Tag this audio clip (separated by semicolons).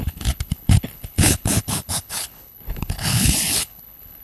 carrot; cook; cooking; cuisine; cutting; eat; eplucher; eplucheur; food; kitchen; knife; legumes; nourriture; organic; peeler; peeling; slicing; vegetable; vegetables